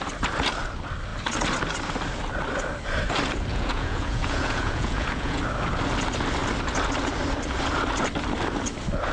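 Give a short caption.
Mountain bike ridden fast down a dry dirt downhill trail, heard from a bike-mounted camera. Wind buffets the microphone while the bike rattles and knocks over bumps and loose dirt.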